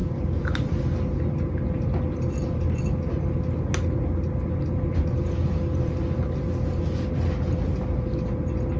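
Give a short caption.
A cat eating dry kibble from a ceramic bowl: scattered small crunches and clicks over a steady low hum.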